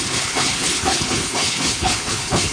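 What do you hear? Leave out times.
Austerity 0-6-0 steam locomotive hauling the train, heard from a carriage window.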